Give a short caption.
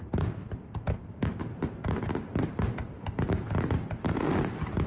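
Aerial fireworks shells launching and bursting in a dense, irregular string of bangs and booms that comes in bunched volleys of several shots at a time.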